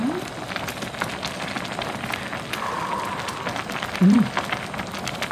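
Food sizzling and crackling in hot oil in a pan, a steady hiss with many small scattered pops. Two brief low vocal sounds from a person come through about half a second and four seconds in.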